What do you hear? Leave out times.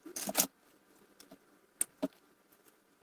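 Small clicks, scrapes and snips of copper appliance wire being stripped and handled with side cutters.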